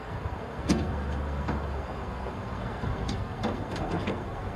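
Light clicks and taps of a chrome headlight bezel and grille trim being pressed into place by hand: one about a second in, then a cluster of several between three and four and a half seconds, over a low steady background rumble.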